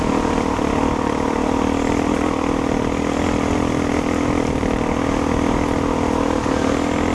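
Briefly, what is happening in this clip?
Dirt bike engine running while riding a trail, its pitch rising and falling with the throttle.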